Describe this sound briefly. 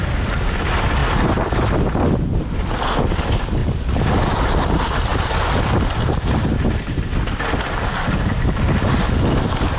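Wind buffeting the microphone at skiing speed, mixed with the hiss and scrape of skis running over groomed snow.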